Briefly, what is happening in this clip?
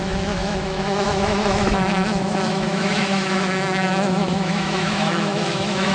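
Multirotor drone's propellers buzzing steadily in flight, the pitch wavering slightly.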